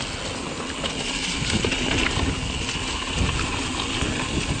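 Wind rushing over the microphone and knobby tyres rolling over rooty dirt singletrack as a Pivot Mach 5.5 full-suspension mountain bike is ridden downhill, with a few sharp knocks as the bike rattles over roots.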